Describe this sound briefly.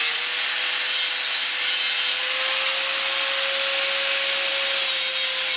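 Electric angle grinder running continuously, its disc grinding a steel strip. The motor's steady whine sags slightly in pitch a few times as the disc is pressed into the metal.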